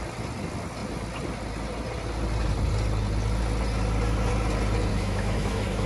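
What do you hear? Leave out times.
Heavy earthmoving machine's diesel engine running steadily.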